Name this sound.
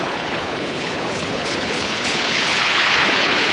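ocean waves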